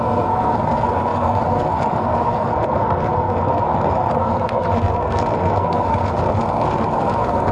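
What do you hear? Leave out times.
Steady rush of wind over the microphone of a bike-mounted action camera, mixed with road bike tyres rolling on asphalt at riding speed.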